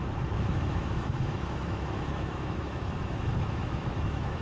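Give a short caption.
Motorbike riding at road speed: engine and road noise under a heavy, irregular rumble of wind buffeting the microphone.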